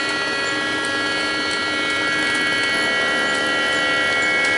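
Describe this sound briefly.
The stepper motors of an Arduino-controlled camera slider and follow-focus rig running at constant speed, giving a steady electric whine of several pitches held level.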